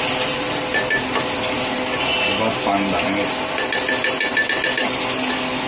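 Wooden spatula stirring chicken curry masala in a granite-coated pan, knocking and scraping against the pan, with a quick run of about ten taps a little past halfway. Under it the masala sizzles steadily as it fries down on medium flame, the oil separating from the spices.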